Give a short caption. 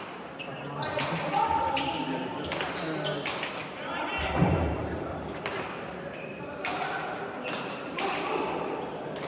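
Leather hand-pelota ball struck bare-handed and bouncing off the walls and floor of an indoor trinquet court: repeated sharp, echoing smacks at an irregular pace through a rally, with voices in the hall.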